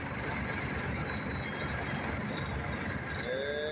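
Truck engine running steadily, heard from the cab, with a short squeal that rises in pitch and then holds, starting about three seconds in.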